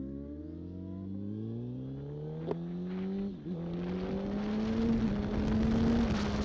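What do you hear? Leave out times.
2007 Yamaha R1's inline-four engine accelerating hard from a standstill.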